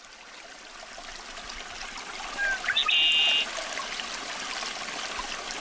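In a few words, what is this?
stream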